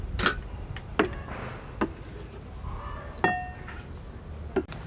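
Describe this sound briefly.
Scattered sharp clicks and taps of cooked mud crab shell being handled: a metal spoon scraping the inside of the shell, and shell pieces knocking on a wooden board and a glass bowl.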